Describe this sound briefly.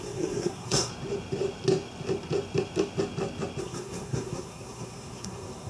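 Quick back-and-forth scraping and rubbing on the metal parts of a Konica EFJ compact film camera while rust is being removed, with many small clicks.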